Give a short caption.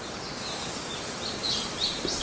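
A small songbird chirping: a few scattered high notes.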